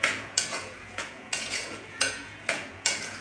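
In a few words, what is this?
spoon stirring pot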